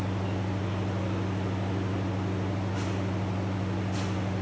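Steady low drone of a diesel passenger train's engine running. Two faint short clicks come about two and a half and three and a half seconds in.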